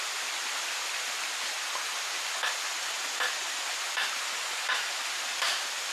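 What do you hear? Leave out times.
Machete chopping at a green bamboo pole.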